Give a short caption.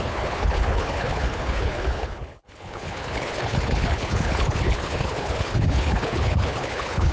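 Shallow rocky stream running over stones, a steady rush of water, with a few short low thumps.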